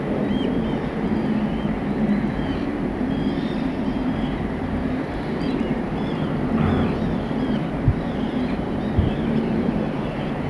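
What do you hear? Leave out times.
Many distant birds calling in short, scattered chirps over a low, steady background hum.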